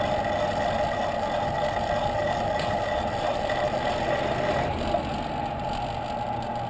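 Steady wind and road noise on a camera mounted to a moving road bicycle, with car traffic passing alongside.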